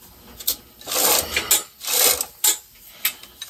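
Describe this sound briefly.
Hand tools working on a Husqvarna 572 XP chainsaw's bar and chain: scattered metal clicks and clinks.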